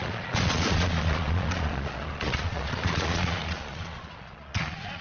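Ragged gunfire from black-powder weapons firing blanks: many shots at uneven intervals, overlapping into a near-continuous rattle with a low rumble, thinning out near the end.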